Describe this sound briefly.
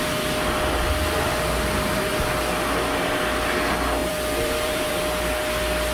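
Pet-grooming hose dryer blowing air onto a short-haired cat's coat: a steady rushing of air with a constant whine.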